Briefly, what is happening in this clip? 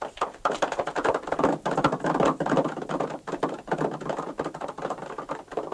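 Hoofbeats of several horses galloping on a dirt track.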